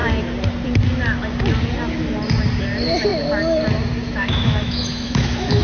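A volleyball being struck and bouncing on a hardwood gym floor, sharp knocks echoing in a large hall, the loudest near the end. Short high squeaks that fit sneakers on the court, and players' voices, sit over a steady low hum.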